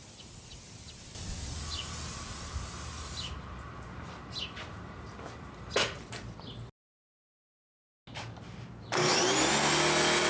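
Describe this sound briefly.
Aerosol engine degreaser hissing from its can as it is sprayed, with birds chirping.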